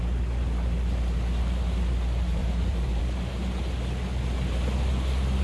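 A boat's engine running steadily while under way, a low even drone, with a steady hiss of water and air rushing past.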